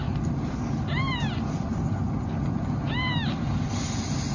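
Newborn Persian kittens mewing: two thin, high-pitched cries, each rising then falling in pitch and lasting about half a second, a couple of seconds apart.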